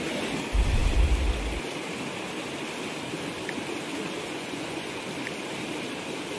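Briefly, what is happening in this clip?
Steady rushing water of a waterfall and stream.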